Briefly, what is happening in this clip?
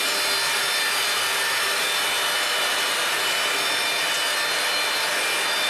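Mebor horizontal band sawmill cutting lengthwise through a log: a steady, unbroken rasping hiss of the band blade in the wood, with a steady whine from the running machine.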